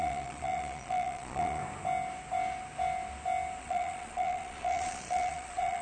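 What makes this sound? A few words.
crossing bell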